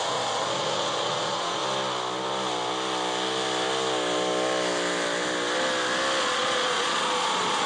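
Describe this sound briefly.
Supercharged engine of a super modified two-wheel-drive pulling truck at full throttle, dragging the pulling sled.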